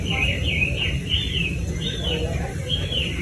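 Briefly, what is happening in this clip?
A small bird chirping and warbling faintly and continuously, short arching notes one after another, over a steady low hum.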